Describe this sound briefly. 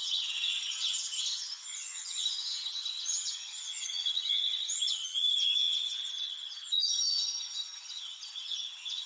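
Several small songbirds singing high, fast trills and chirps in overlapping bouts.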